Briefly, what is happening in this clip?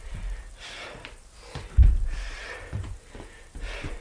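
A man breathing hard during lunges.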